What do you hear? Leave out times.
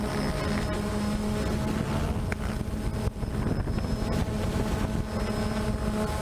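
Steady hum of a multirotor camera drone's propellers, heard from the drone's own camera, with a faint high whine coming and going and wind on the microphone.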